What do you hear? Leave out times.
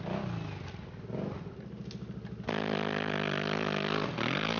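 Snowmobile engine revving hard as the sled pushes through deep snow.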